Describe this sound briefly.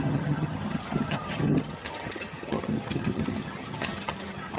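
Hoofbeats of a horse cantering on sand arena footing after landing from a fence.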